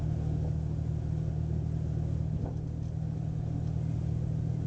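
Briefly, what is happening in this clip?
Diesel engines of a Taiwan Railways DR3000 diesel multiple unit running under way, heard from inside the train as a steady low drone.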